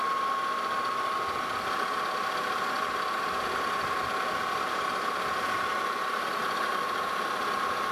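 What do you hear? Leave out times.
Lodge and Shipley metal lathe running steadily under power while a hand-fed tool takes a light cut on a turned metal leveling foot.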